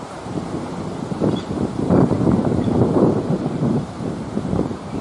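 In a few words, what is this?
wind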